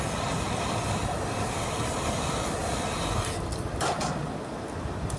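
Steady faint background hiss, then several sharp clicks and light knocks in the second half, the loudest cluster near the end, as a wire cooling rack holding a small painted canvas is handled.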